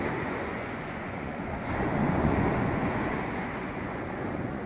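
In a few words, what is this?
surf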